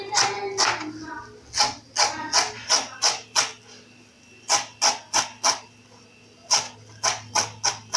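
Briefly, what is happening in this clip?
Kitchen knife chopping fresh fennel fronds on a cutting board: runs of quick, sharp taps broken by short pauses.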